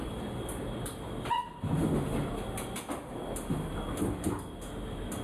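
Shuffling and rustling of a person moving about on hands and knees, with a short high squeak about a second in.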